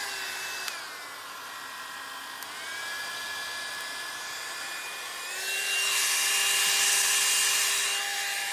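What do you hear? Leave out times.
Rotating hot-air styling brush running: a steady motor whine whose pitch steps up and down several times.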